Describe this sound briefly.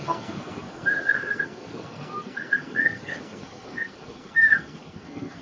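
A person whistling a loose string of short notes and a few longer held tones, one of them wavering and the last sliding upward before it is held.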